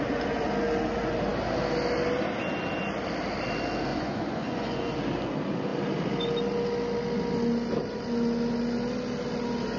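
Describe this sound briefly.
Kubota SVL95-2s compact track loader running close by, its diesel engine giving a steady drone with a held whining note that fades and comes back.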